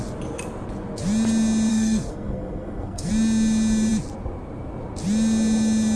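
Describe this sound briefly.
Repeated electric buzzing.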